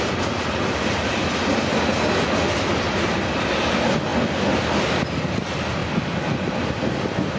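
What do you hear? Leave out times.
Loaded coal hopper cars of a freight train rolling by, a steady noise of steel wheels running on the rails.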